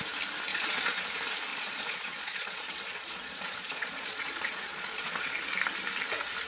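Flour-coated rohu fish pieces shallow-frying in hot oil in an aluminium kadai: a steady sizzle with fine crackling.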